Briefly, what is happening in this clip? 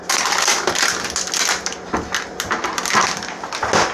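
A faint steady hum.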